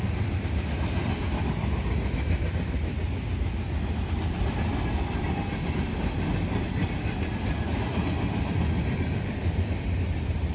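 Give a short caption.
Freight cars of a Union Pacific mixed freight train, mostly tank cars and covered hoppers, rolling steadily past: a continuous loud rumble of steel wheels on the rails.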